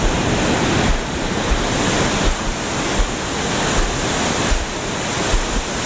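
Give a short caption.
Ocean surf breaking and washing up a sandy beach in a steady rush, with wind buffeting the microphone in short low gusts.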